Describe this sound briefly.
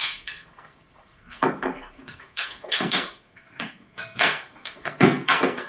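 Chopsticks and spoons clinking and scraping against glass bowls at a table during a meal, in scattered, irregular knocks.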